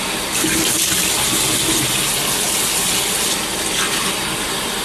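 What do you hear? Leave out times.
Bathroom tap running steadily into a sink.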